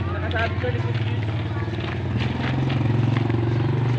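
Small engine running steadily, its pitch stepping up a little about two seconds in.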